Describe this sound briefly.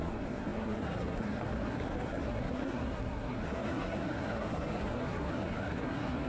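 Inside the driver's cab of a coach cruising on the highway: the bus engine holds a steady drone under a continuous rush of tyre and road noise. The drone sinks slightly in pitch over the stretch.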